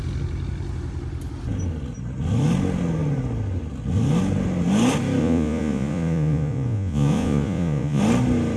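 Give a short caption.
Porsche 958 Cayenne Turbo's twin-turbo V8 through a valved Fi Exhaust catback and catless downpipes, blipped in about ten quick free revs, with a sharp crack near the top of many of them.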